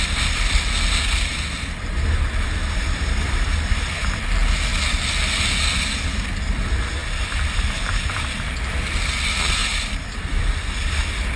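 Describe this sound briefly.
Wind buffeting the camera microphone while skiing fast downhill.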